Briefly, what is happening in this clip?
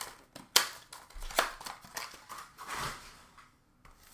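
Hockey card packaging being handled and torn open: several sharp snaps.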